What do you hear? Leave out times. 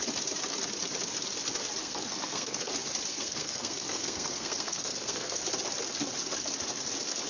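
Steady hiss of water spraying and splashing from the sprinkler jets along the sides of a pole-and-line tuna boat and the churned sea around it.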